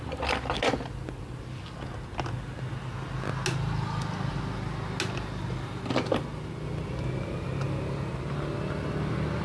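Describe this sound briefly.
Scattered light clicks and taps of a circuit board being handled and set against a TV's metal back panel.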